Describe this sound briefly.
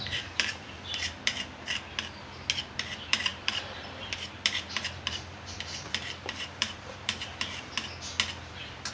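Knife blade cutting short slits into a rolled-out sheet of dough, each cut a faint tap and scrape of the blade against the worktop, repeated many times in quick, uneven succession.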